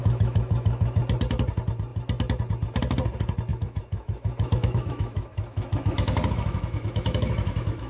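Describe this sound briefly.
Royal Enfield single-cylinder motorcycle engine running under way, a steady, fast thumping beat that eases off briefly a few times.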